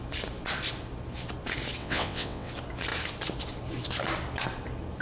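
A deck of tarot cards being shuffled by hand: an uneven run of soft card-on-card rustles and flicks, with one sharper snap just under half a second in.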